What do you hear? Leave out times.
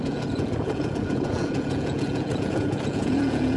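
1967 Pannonia P10 250 cc single-cylinder two-stroke motorcycle engine running under way on a dirt track, the throttle opened and eased off again and again. With each opening the engine note grows louder and climbs a little in pitch.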